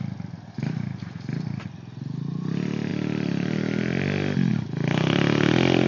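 Thumpstar 125 pit bike's 125cc four-stroke single-cylinder engine revving on a dirt track. It is faint at first, then the revs climb from about halfway, drop off for a moment, and come back louder near the end as the bike comes closer.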